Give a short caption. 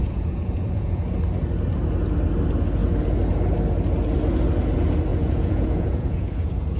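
Steady low rumble of a moving sleeper bus heard from inside its cabin: engine and road noise at cruising speed.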